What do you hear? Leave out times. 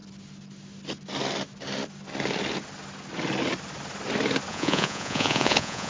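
Eurocopter AS350 helicopter running on the ground with its turbine and main rotor at idle, a steady dense rush over a low hum.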